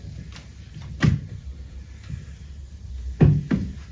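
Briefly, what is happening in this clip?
Light knocks of objects being handled and set down on a wooden sideboard as it is wiped down.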